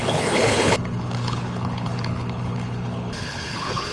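Jura X8 automatic coffee machine making a drink: a loud noisy burst of less than a second, typical of the built-in grinder, then the pump humming steadily, then a hissier sound near the end as the coffee and milk dispense into the cup.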